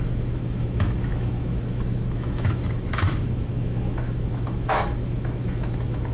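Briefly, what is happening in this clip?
Five scattered, sharp clicks of someone working a computer's keys or mouse.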